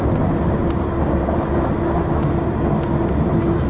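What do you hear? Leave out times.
Cabin sound of an Auckland AM class electric multiple-unit train running along the line: a steady rumble of wheels on track with a constant hum from the drive.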